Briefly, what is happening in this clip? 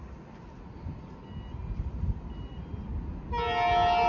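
Freight train led by NR-class diesel locomotives approaching and passing.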